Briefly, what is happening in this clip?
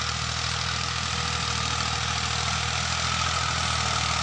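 Massey Ferguson 240 tractor's three-cylinder diesel engine running steadily under load as it pulls a tine cultivator through ploughed soil.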